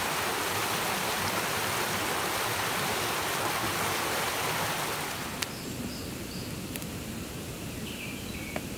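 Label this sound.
creek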